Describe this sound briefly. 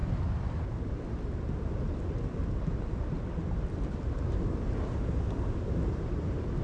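Wind buffeting the microphone: a steady, uneven low rumble with a hiss over it.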